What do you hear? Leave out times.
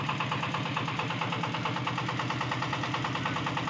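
Small boat engine running steadily and close, with a fast even pulsing.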